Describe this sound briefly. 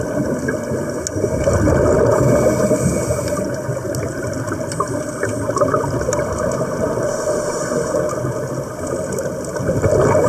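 Underwater breathing through a scuba regulator.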